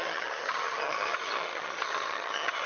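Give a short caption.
Ping pong balls clicking off sandpaper bats and the table in irregular knocks, over a steady background of voices and hall noise.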